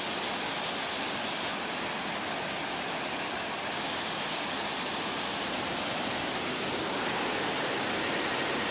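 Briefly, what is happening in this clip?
A waterfall pouring in a wide curtain of thin streams over a rock overhang into a pool, heard from just behind the falling water: a steady, loud rushing hiss.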